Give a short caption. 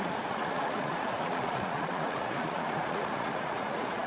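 Small river rapids rushing steadily, an even wash of running water without a break.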